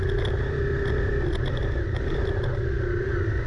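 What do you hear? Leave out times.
Honda CRF250 Rally's single-cylinder engine running at a steady, even speed on a rough dirt track, under a low rumble. A few light sharp clicks come and go.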